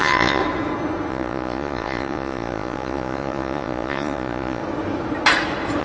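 Steady hum of heavy forging machinery in a forge shop, broken by two loud metallic clanks about five seconds apart. The first clank rings briefly.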